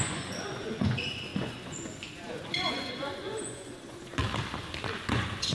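Basketball bouncing on an indoor court in an irregular run of thuds, with short high-pitched squeaks of sneakers among them.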